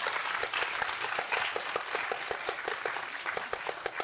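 Audience applauding: dense clapping from many hands, easing off slightly near the end.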